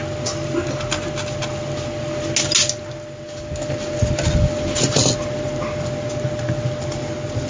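Hands handling a Samsung Galaxy Core Prime smartphone and small repair tools: a few scattered sharp clicks and taps, the loudest about two and a half seconds in and more about five seconds in, over a faint steady hum.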